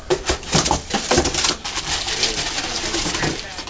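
Cardboard packaging and plastic-wrapped parts being handled and pulled out of a box: several knocks, scrapes and rustles in the first second and a half, with a low voice murmuring after that.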